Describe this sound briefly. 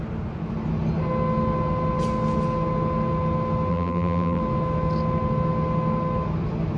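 A train standing with its equipment humming steadily.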